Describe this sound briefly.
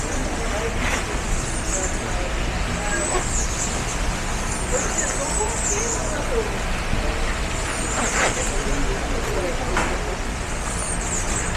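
Outdoor town ambience.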